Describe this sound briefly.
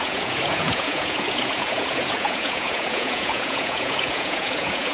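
Shallow river water flowing over stones and rocks, a steady even rush that holds its level throughout.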